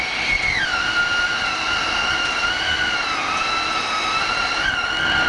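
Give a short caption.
Hegenscheid 105 underfloor wheelset lathe turning a steel railway wheel: the cutting tool squeals against the tread as chips peel off.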